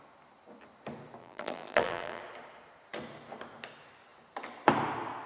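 About eight sharp clicks and knocks of a plastic trim removal tool levering against a 2015 Hyundai Tucson's chrome exterior door handle to pop off its end cover, each with a short decaying ring; the loudest come about one and a half and four and a half seconds in.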